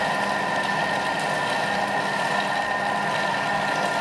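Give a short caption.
Thermomix TM6 motor running steadily, an even whine as its blade mixes cream cheese filling in the bowl.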